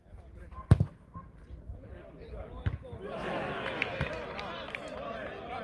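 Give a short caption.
A football kicked hard.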